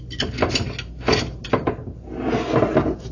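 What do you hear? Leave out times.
Plastic spoon stirring a homemade cleaning solution in a glass measuring cup, clinking and tapping against the glass in a scattered series of light knocks.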